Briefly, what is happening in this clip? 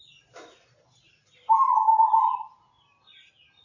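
Zebra dove (perkutut) cooing.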